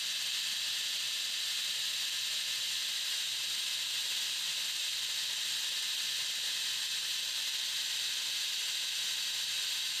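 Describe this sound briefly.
Milling machine running steadily, an even high-pitched hiss that holds the same level throughout.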